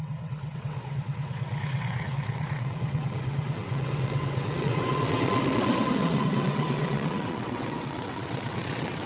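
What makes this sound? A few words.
train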